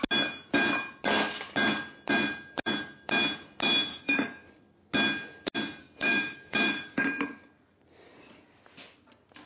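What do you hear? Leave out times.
Hand hammer striking a handled top tool set on red-hot leaf-spring steel over an anvil, forging a shoulder.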